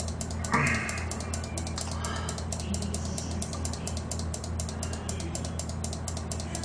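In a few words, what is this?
clicking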